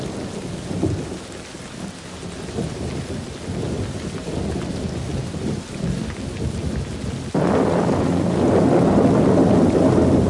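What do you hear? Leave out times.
Recorded rain with thunder rumbling.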